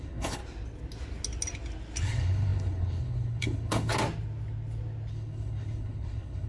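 Sharp metal clinks of a combination spanner against a diesel injector's body, the two loudest in quick succession about four seconds in and a lighter one near the end. A steady low hum comes in about two and a half seconds in and runs underneath.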